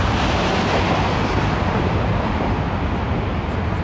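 Steady wash of noise with a low rumble: wind buffeting the microphone mixed with traffic on the bridge roadway.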